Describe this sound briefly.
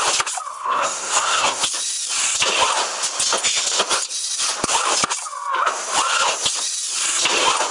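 All-electric injection moulding machine with an in-mould-labelling robot running its production cycle: loud, steady hissing machine noise.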